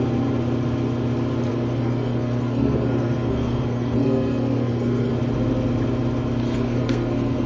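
Steady low motor hum with a few even tones, and a couple of faint clicks near the end.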